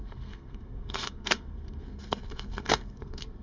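A small knife slitting open the clear plastic wrap on a pack of origami foil paper: a run of short crackling clicks and scrapes as the plastic crinkles and the blade cuts.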